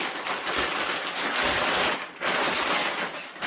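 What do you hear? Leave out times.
A thin plastic bag crinkling and rustling as a rifle is pulled out of it.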